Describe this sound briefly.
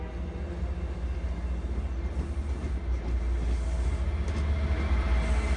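MBTA commuter train passing through the station.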